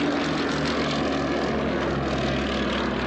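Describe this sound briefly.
Westland Lysander's Bristol Mercury nine-cylinder radial engine and propeller running steadily and loudly in flight, the engine note shifting a little in pitch.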